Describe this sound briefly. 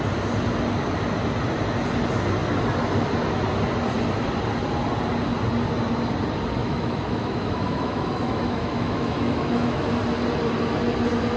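JR East E956 ALFA-X Shinkansen test train pulling out of the platform and gathering speed. Its motor whine climbs slowly in pitch over a steady rolling rumble.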